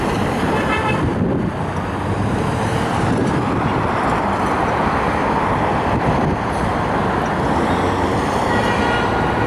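Busy city-street traffic at an intersection: cars, vans and buses passing in a steady rush. Two short high tones rise above it, one about half a second in and another near the end.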